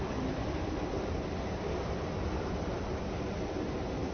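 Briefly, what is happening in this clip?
Steady low rumble and hum of an underground metro station's machinery, unchanging throughout, with a faint high hiss above it.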